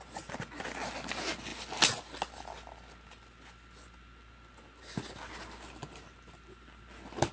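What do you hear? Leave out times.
Plastic wrapping and styrofoam packing rustling, crinkling and squeaking as hands dig a bobblehead out of a packed box, with scattered sharp clicks and knocks.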